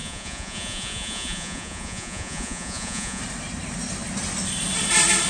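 Diesel locomotive heading a passenger train, its engine rumbling and growing steadily louder as it approaches. A short higher-pitched sound rises above it near the end.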